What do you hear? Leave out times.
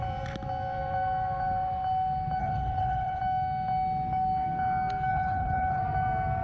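Railway level-crossing warning alarm sounding one steady high tone, signalling that the barrier is down and a train is due. A constant low rumble runs underneath, with a few sharp clicks.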